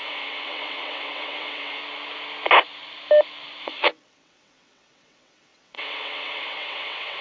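FM two-way radio receiver audio from a Motorola M-120 VHF mobile: a steady hiss with a steady hum from an open, unmodulated carrier. About two and a half seconds in come a loud squelch burst, a short beep and a second burst, after which the squelch closes to silence for about two seconds before the hiss comes back.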